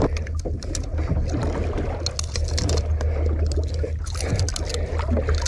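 Steady low hum of the boat's engine idling, with many short, irregular clicks and knocks from handling the hook and a lively, freshly landed fish on deck.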